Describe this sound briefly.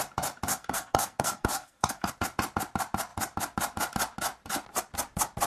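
Carrot being julienned on a mandoline slicer.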